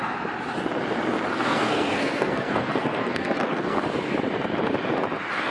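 Steady, loud rush of wind on the microphone while riding a bicycle along the road.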